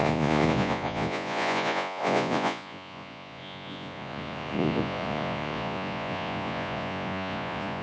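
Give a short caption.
Diesel-hauled passenger train passing close by, its wheels clattering over the rail joints.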